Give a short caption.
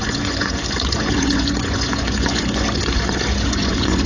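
Steady running water from the turtle pond, with a faint low hum coming and going underneath.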